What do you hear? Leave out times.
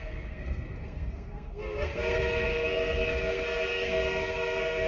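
Steam locomotive's chime whistle: a short toot.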